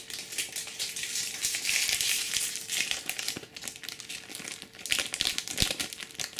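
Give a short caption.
Clear plastic bag and opened Magic booster-pack wrappers crumpled and crinkled in the hands, a continuous irregular crackle full of sharp little snaps.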